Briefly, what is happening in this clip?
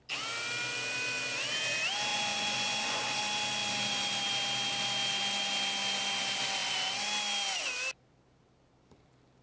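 Bandsaw running with a steady hum while a 45-degree notch is cut into a small lacewood whistle blank.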